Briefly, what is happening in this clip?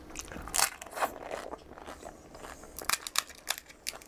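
Crisp pani puri shells crunching as they are bitten and chewed, with sharp little cracks as the hollow fried shells are broken open by hand.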